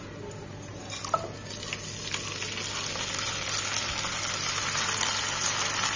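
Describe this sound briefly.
Chicken curry poured from a bowl into hot oil in a nonstick kadai, sizzling and frying, the sizzle building steadily louder. A few sharp knocks and scrapes of a utensil on the pan.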